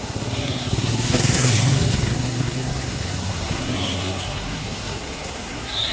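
Street traffic with a motorcycle engine passing close by, growing louder to a peak about two seconds in and then fading, over the steady hum of other vehicles.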